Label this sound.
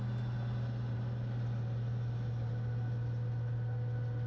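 bulldozer engine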